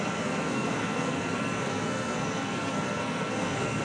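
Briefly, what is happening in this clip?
Cabin noise inside an MD-80 (Super 80) on final approach: the steady rush of air and engine sound of its rear-mounted Pratt & Whitney JT8D turbofans, with a few thin high whining tones held steady over it.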